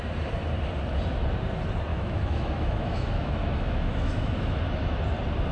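Metro train running at the platform: a steady low rumble with a rushing noise over it.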